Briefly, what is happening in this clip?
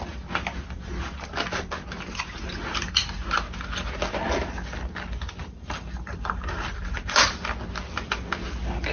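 A gun holster being fitted inside the waistband and onto a belt: scattered small clicks and clothing rustle.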